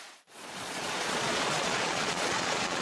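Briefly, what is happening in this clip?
Water rushing and splashing over rocks in a small spring-fed mountain stream and cascade, a steady hiss.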